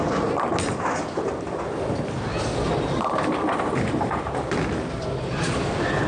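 A Storm Pitch Black solid urethane bowling ball lands on the lane with a sharp knock about a second in, then rolls toward the pins with a steady rumble, amid the clatter of other lanes.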